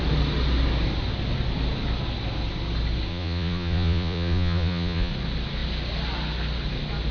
Juguang Rd., Jincheng Township - Traditional alley
Traditional alley, Traffic Sound
金門縣 (Kinmen), 福建省, Mainland - Taiwan Border, 3 November 2014